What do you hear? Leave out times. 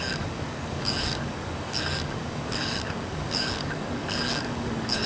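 Ratchet wrench worked back and forth on a car's lug nut.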